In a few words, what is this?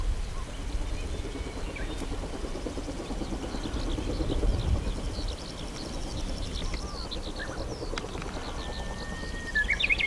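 helicopter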